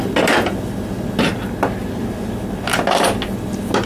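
Hand tools and the opened plastic drill housing being handled on a workbench: about half a dozen short, loosely spaced clinks and knocks.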